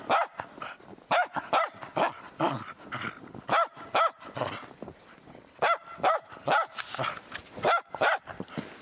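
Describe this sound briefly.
Cairn Terrier barking over and over.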